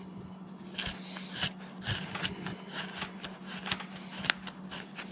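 Hand carving gouge paring chips from a wooden figure block in short, irregular scraping cuts. A steady low hum runs underneath.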